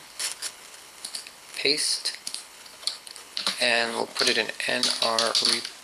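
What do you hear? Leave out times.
Computer keyboard keystrokes and clicks at a quiet desk.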